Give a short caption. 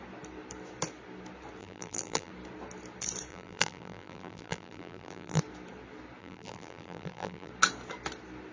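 Irregular clicks and crackles of a plastic shrink-wrap sleeve being picked at and peeled off a small plastic slime bottle.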